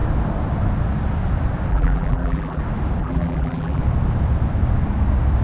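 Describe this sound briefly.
Steady low rumble of a moving vehicle.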